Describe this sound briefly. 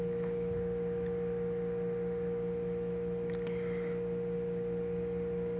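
A steady, unchanging hum with a clear pitch, the constant background noise of the recording.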